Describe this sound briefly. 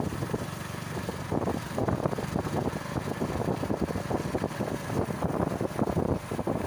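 Wind buffeting the microphone over the running engine of a motorcycle being ridden along a road.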